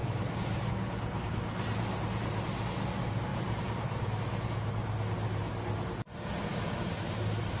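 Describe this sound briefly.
Steady vehicle engine running, heard from inside the cab while driving through floodwater, with faint indistinct voices.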